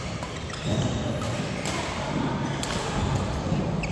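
Badminton rally: several sharp cracks of rackets striking the shuttlecock, about a second apart, with thuds of players' feet on the court.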